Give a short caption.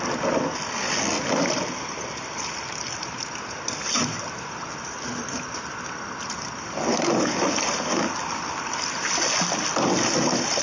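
Water splashing and sloshing around a sea kayak as it is rolled over and back up again and again, with the sweep of a narrow wooden paddle.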